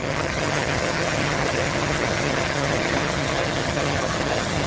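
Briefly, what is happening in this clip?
Mountain brook rushing over rocks, a steady even rush of water.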